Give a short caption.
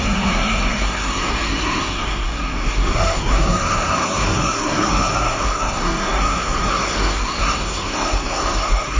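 125cc two-stroke Junior Max kart engine racing at full throttle, its pitch repeatedly climbing on acceleration and dropping off when lifting and braking for corners.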